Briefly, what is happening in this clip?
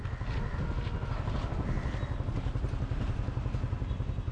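Motorcycle engine running at low speed, heard from the pillion seat.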